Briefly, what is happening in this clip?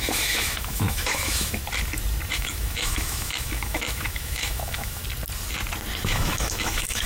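Close-up chewing of a forkful of lettuce and beef, with many short crunches and clicks.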